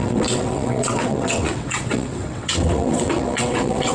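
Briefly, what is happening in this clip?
Someone eating: chewing, with many small clicks of wooden chopsticks on the plates, over a washing machine running steadily in the background.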